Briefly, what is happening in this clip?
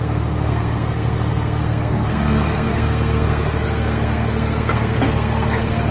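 Hydraulic scrap car baler running with a steady hum from its power unit.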